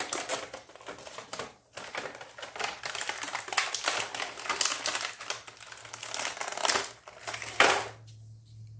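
Stiff clear plastic blister packaging from an action figure crackling and clicking as it is handled and flexed, with a sharper crack near the end as a piece is pulled free of the tray.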